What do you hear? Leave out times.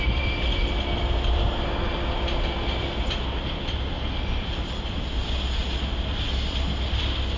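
Railcars of a slow-moving maintenance-of-way work train rolling past, a steady rumble of steel wheels on rail with scattered clicks.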